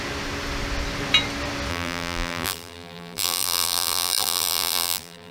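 Steady workshop machine hum, then a MIG welder's arc crackling and sizzling in one burst of about two seconds that stops abruptly.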